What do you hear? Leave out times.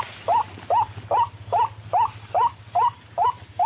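White-breasted waterhens (ruak-ruak) calling.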